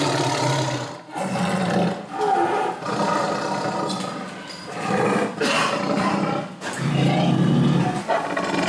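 Tiger roaring and growling repeatedly: about six long, rough roars in a row, each a second or two long, with short breaks between them.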